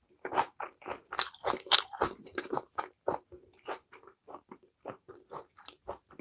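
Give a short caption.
A person chewing a mouthful of acorn-jelly salad with lettuce and raw vegetables close to a clip-on microphone.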